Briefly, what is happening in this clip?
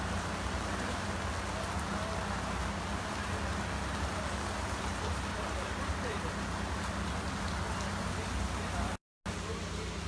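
Heavy rain pouring down, a steady dense hiss of rain falling on tent canopies and wet pavement, with a steady low hum underneath.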